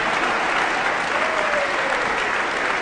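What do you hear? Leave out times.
Concert audience applauding steadily.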